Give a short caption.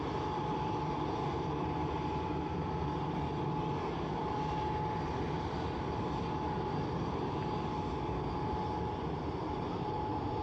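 Boeing 787-9's jet engines running as the airliner taxis past, a steady rumble and hiss that grows slowly louder.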